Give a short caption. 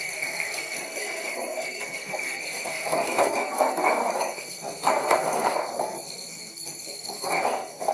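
Small electric motors of a VEX IQ robot whining steadily as it drives and works its mechanism.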